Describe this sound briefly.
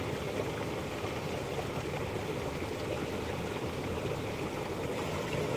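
Water gushing from a pipe outlet and splashing onto stones in a shallow stream, a steady rushing splash.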